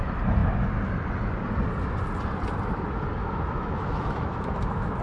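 Steady hiss and rumble of traffic crossing a highway bridge, with a few faint ticks.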